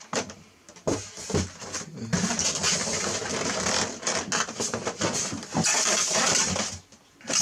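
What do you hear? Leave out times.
Polystyrene foam packaging being handled and pulled off, foam rubbing and squeaking against foam. Light handling noises come first.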